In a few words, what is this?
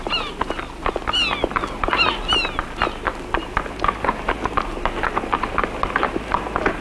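birds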